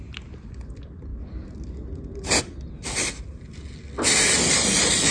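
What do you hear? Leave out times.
Aerosol can of coloured hair spray hissing in bursts.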